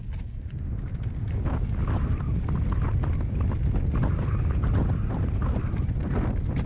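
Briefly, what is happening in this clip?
Commencal Meta SX mountain bike riding fast down a rocky trail: tyres crunching over loose stone, with many sharp clicks and rattles from the bike over the rocks, and heavy wind buffeting on the GoPro's microphone.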